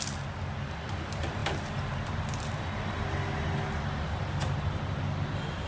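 Street-market background: a steady low rumble and hiss of traffic and bustle, with a few short, sharp clicks.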